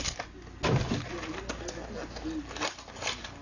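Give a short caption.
Foil trading-card packs being torn open and handled, giving a run of sharp crinkles and rips.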